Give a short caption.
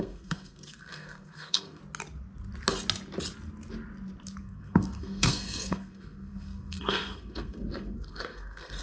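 Close-up eating sounds: chewing and crunching bites of a noodle-filled egg roll and spicy noodles, with a metal spoon clinking and scraping on a steel plate in many irregular sharp clicks.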